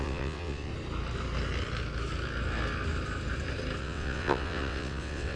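A vehicle engine running steadily with a low rumble, with a single sharp click about four seconds in.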